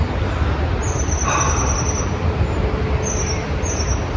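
Small birds calling faintly with high, thin notes: one longer call about a second in, then two short ones near the end, over a low steady outdoor rumble.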